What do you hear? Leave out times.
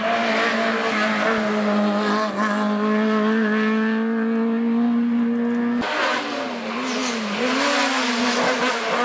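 Hillclimb racing cars, among them a classic Fiat 500, driven hard one after another, each engine running at high revs, its pitch climbing and dropping with gear changes and lifts through the bends.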